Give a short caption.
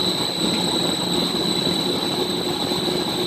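Very large belt-driven smoke exhaust fans running steadily: a constant rush of air over a low hum, with a thin, steady high whine.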